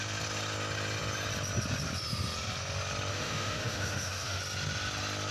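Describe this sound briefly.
Backpack-mounted petrol engine of a shaft-driven paddy reaper running at high speed, its cutting head slicing through rice stalks. The engine note dips and recovers again and again as the blade takes the load of the crop.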